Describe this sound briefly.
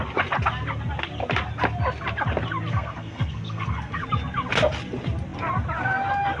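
Shamo roosters sparring.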